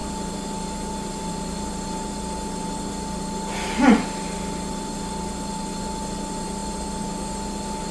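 Steady room hum with a faint higher tone over it, and one short spoken word about four seconds in.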